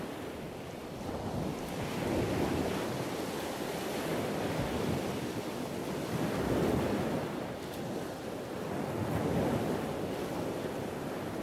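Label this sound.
surf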